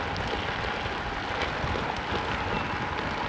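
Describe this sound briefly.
Wind rushing over a moving camera's microphone, mixed with tyre and road noise from the bicycles rolling along.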